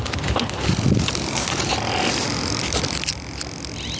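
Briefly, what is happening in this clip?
Small RC airplane skidding and rattling across asphalt as it lands and tips onto its side.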